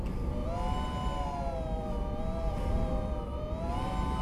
Dumfries, UK - whistling window seal ...
whistling window seal ... in double glazing unit ... olympus ls14 integral mics ... farmhouse tower ...